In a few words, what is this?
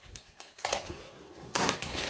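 plastic wrap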